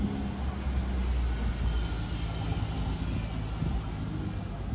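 Mercedes C-Class sedan's engine running at low revs as the car rolls slowly past, giving a steady low exhaust note.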